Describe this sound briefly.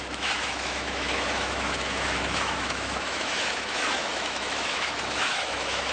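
Wet concrete pouring off a ready-mix truck's chute and sloshing into a slab form, a steady rushing hiss over the low running of the truck's engine.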